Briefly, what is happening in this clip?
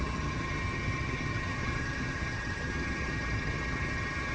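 Helicopter cabin noise with the side door open: a steady engine-and-rotor drone under high, steady turbine and gearbox whines.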